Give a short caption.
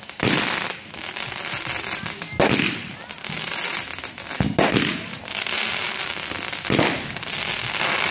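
Multi-shot box of consumer aerial fireworks firing in succession.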